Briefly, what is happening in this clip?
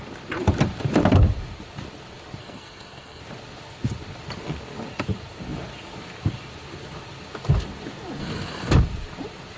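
Scattered clunks, clicks and knocks of gear and doors being handled around a car, a few of them louder, over a steady background hiss.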